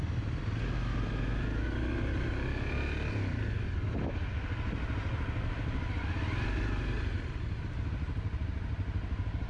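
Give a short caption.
Honda CRF250L single-cylinder dirt bike engine running under way, its pitch rising and falling with the throttle over a heavy low rumble.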